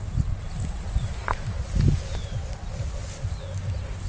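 Wind rumbling on the phone's microphone in an open field, with a few faint, short high chirps.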